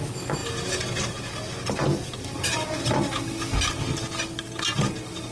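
Light handling noise of a wooden beehive frame being wired on a workbench: faint scrapes and a few small clicks and knocks as the frame wire is pulled through the frame's eyelet holes, with one dull thump about three and a half seconds in.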